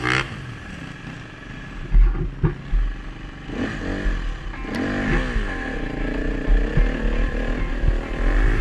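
KTM enduro motorcycle engine revving up and down as the bike climbs a rough forest trail, with a few sharp knocks along the way.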